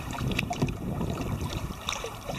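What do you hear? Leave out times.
Wind buffeting the camera's microphone, a low rumbling roar that swells and eases with the gusts, with small waves splashing against the kayak's hull.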